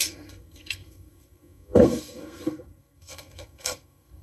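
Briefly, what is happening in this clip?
Handling noise from a hand-held hanging-peg tool and strips of attached hanging pegs on a wooden tabletop: scattered knocks and clicks.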